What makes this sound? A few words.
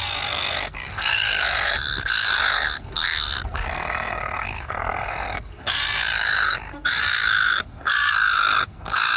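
gull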